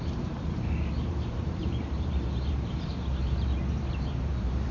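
Outdoor ambience: a steady low rumble with small birds chirping in the background, many short high chirps throughout.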